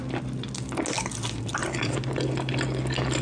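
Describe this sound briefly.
Close-miked eating: crunchy bites and chewing of sauce-coated fried chicken.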